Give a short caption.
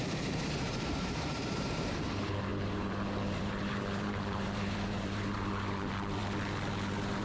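UH-1Y Venom helicopter running, its turbine engines and rotor making a steady, dense drone with fixed low tones.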